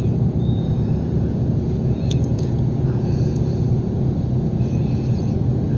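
Steady low engine rumble heard from inside a car on a river car ferry, with a couple of faint clicks in the middle.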